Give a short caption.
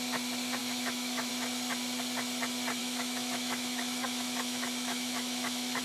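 Electric countertop blender running steadily, blending zucchini pancake batter of grated zucchini, egg, banana and coconut oil.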